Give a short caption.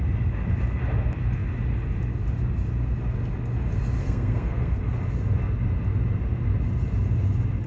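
Nozomi Shinkansen bullet train heard from inside the passenger cabin: a steady, loud low rumble of running noise.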